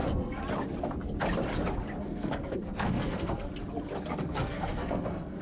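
Wind buffeting the microphone and water lapping against a small boat's hull, with a few light knocks.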